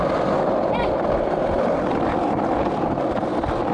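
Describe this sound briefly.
Skateboard wheels rolling steadily over an asphalt path, with voices in the background.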